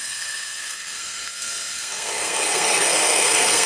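Abrasive chop saw cutting through the steel handle of a spare-tire winch retainer: a steady, hissing grind that grows louder about two seconds in.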